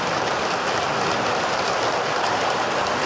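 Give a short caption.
Model train running along the track.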